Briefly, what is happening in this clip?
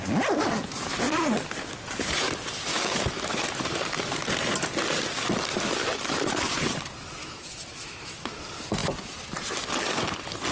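Hands rummaging in a backpack and handling packed gear: plastic crinkling and rustling, with irregular knocks and clicks.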